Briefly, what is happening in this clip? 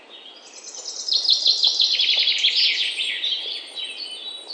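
Songbird singing.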